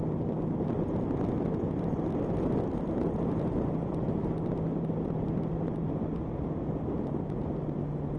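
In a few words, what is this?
motorcycle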